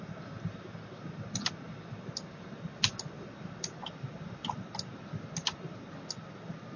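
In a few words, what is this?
computer mouse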